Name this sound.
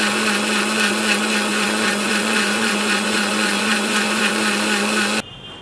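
mixer grinder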